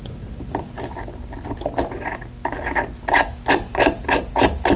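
Small metal top cap of a rebuildable dripping atomizer being twisted down by hand onto its threads: faint scraping clicks, a few scattered ones at first, then a regular run of about three a second in the second half.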